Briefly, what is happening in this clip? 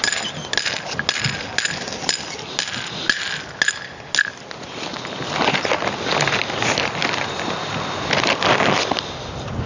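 Steel T-post being driven into the ground with a post driver.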